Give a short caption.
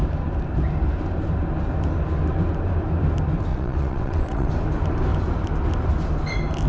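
A city tram running along its track, heard from aboard: a steady low rumble of wheels and running gear with faint rail clicks.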